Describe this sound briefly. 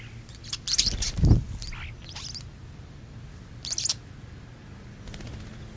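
Scattered short chirps and calls from birds feeding on the ground, European starlings among them.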